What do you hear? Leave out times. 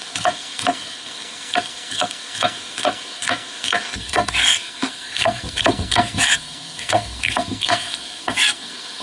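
Chef's knife chopping red peppers on a thick wooden log-slice board.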